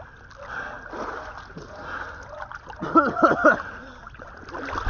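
Swimming pool water splashing and sloshing as people move in it.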